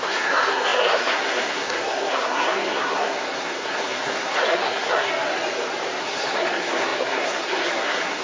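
Indistinct chatter of several people in a large room, with a steady hum under it.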